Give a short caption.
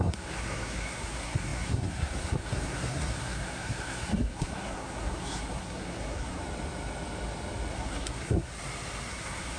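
Steady low hum of a car, heard from inside the cabin.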